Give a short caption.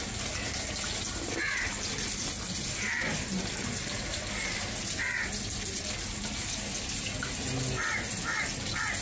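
Crows cawing: several short caws scattered through, a few in a quick run of three, over a low steady background.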